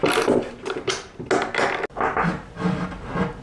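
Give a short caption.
Small metal hardware (bolts, washers and nuts) clinking and clicking as it is handled and fitted through holes in a plywood panel, with many short knocks and a few longer scraping sounds.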